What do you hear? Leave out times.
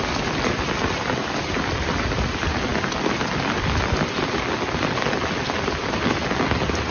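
Steady rain falling on a wet paved lane, an even hiss of drops throughout.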